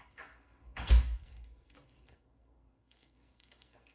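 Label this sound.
hair handling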